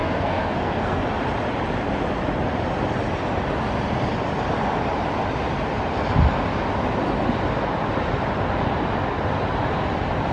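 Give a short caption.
Steady hiss of city expressway traffic on rain-wet pavement.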